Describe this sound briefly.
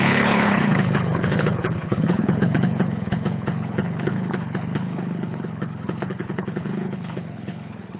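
Motorcycle engine running, heard from the bike.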